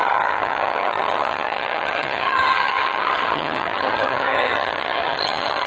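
Basketball dribbled on a hardwood gym floor, the bounces echoing in a large hall, over steady talk from spectators in the bleachers.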